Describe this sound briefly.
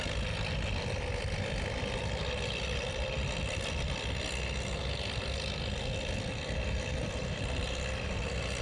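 Diesel engines of two old Fiat tractors running steadily under load while they pull rotary tillers through wet paddy soil.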